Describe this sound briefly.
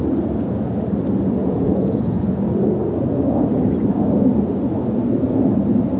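Boeing 777-300ER airliner's twin GE90-115B turbofans climbing out at climb power overhead: a steady, deep, rumbling jet roar that swells and fades a little.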